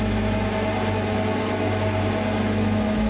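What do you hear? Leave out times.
Electric random orbital sander with a dust-extraction hose, running steadily as it sands the top of a wooden box. It makes an even motor hum with a thin high whine over a broad hiss.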